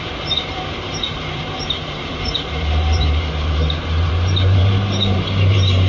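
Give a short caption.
Home heat-gun coffee roaster running: a steady rush of hot air from the heat gun.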